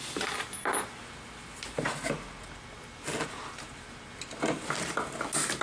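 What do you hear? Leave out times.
Wood screw being driven by hand with a screwdriver into a pine board: irregular metallic clicks and taps.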